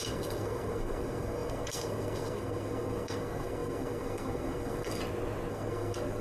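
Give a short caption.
Light metallic clicks and clinks, scattered irregularly, from hands working on a Diamondback mountain bike's handlebar and controls, over a steady mechanical hum.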